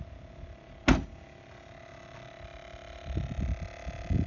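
Loaded fishing-gear wagon being handled and moved: a sharp knock about a second in over a steady hum, then irregular low thumps and bumps near the end.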